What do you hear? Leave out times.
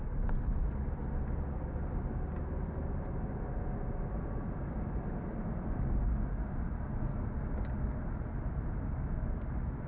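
A car driving, heard from inside the cabin: a steady low rumble of engine and tyres on the road.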